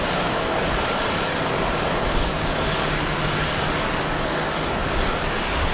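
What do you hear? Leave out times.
Jet engines of a Delta Airbus A330-900neo (Rolls-Royce Trent 7000 turbofans) on landing: a steady engine hum through the final approach, touchdown and rollout.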